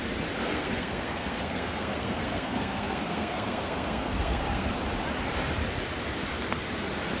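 Steady rushing of the Kamieńczyk stream and its waterfall in the rocky gorge, an even, unbroken roar of water.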